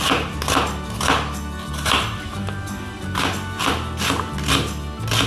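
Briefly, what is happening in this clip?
Knife dicing an onion on a plastic cutting board.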